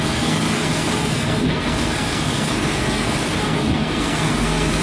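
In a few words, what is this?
printer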